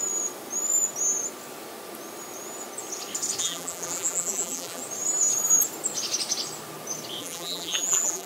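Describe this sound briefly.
A flock of cedar waxwings giving soft, high-pitched, trilled whistle calls in scattered clusters of short notes, with a faint steady hum underneath.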